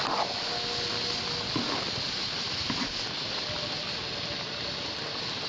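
A metal spoon scooping and stirring cooked rice in an aluminium pot, with a few brief scrapes against the pot, over a steady hiss.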